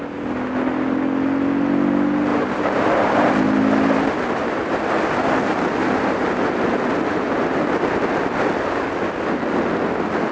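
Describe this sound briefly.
Wind rushing over the microphone of a supermoto motorcycle on the move, with the motorcycle's engine note rising and falling several times as it accelerates and shifts.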